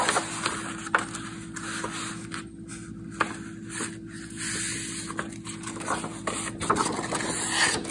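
Sheets of cardstock and paper being handled: soft rustling and sliding with scattered light taps and clicks as pages are turned and tucked into a journal, over a faint steady hum.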